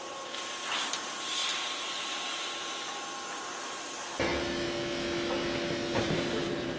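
Foam-sheet production line machinery running with a steady hiss and whir. About halfway through it changes abruptly to a lower machine hum with a steady tone.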